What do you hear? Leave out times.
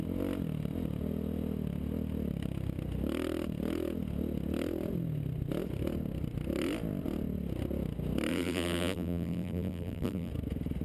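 2012 KTM 450 SX-F single-cylinder four-stroke motocross engine revving up and down continuously under hard riding, heard from a helmet camera with rushing wind and scattered knocks and clatter from the rough track.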